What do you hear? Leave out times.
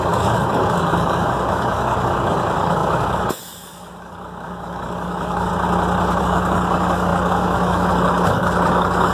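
Ford L8000 truck engine idling steadily.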